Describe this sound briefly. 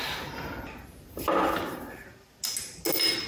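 Steel tools clinking and knocking on a workbench: a bearing separator, pin punch and hammer handled while a saw motor's armature bearing is being removed.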